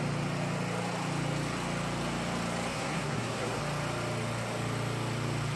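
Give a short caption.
Small gasoline engine of a cart-mounted pressure washer running steadily under load, with the hiss of its high-pressure water spray hitting wet concrete.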